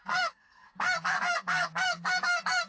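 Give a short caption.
Goose calls blown by hunters in the blind.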